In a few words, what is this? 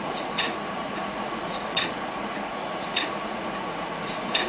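hard drive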